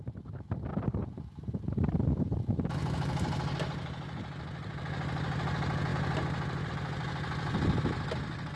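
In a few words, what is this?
diesel winch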